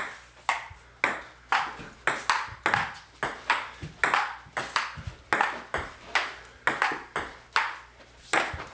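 Table tennis ball clicking back and forth in a long, fast rally, alternating paddle hits and table bounces at about three hits a second.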